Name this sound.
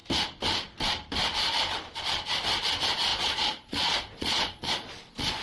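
screed scraping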